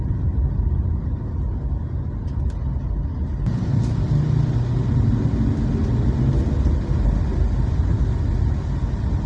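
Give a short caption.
Steady low rumble of a vehicle driving slowly through street traffic: engine and tyre noise.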